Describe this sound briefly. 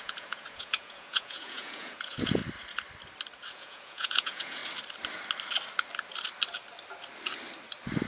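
Small metallic clicks and scrapes as the threaded ring of a stethoscope chest piece is screwed on by hand over a new aluminium beer-can diaphragm.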